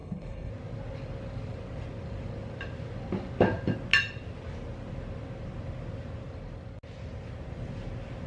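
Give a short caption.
Steady low background hum.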